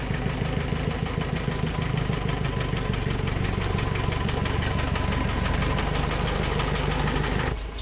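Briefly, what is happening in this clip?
Mahindra open jeep's engine running with an even pulsing beat as the jeep drives toward the microphone, growing louder as it nears.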